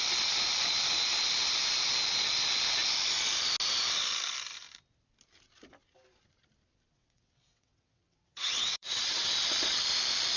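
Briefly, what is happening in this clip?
Angle grinder fitted with a chainsaw converter attachment, running at full speed with a steady high whine and chain rattle.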